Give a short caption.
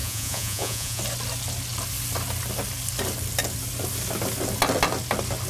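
Lobster stir-frying in a wok: a steady sizzle over a low hum.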